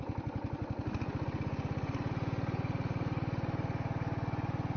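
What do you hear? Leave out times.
John Deere Sabre riding mower's 16 hp Briggs & Stratton Vanguard V-twin engine running steadily.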